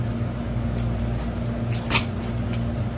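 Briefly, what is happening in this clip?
Window-type air conditioner running with a steady low hum, with a few light clicks and rustles from the box being handled.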